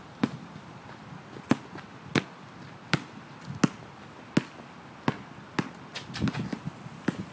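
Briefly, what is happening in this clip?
A basketball dribbled on an outdoor asphalt court.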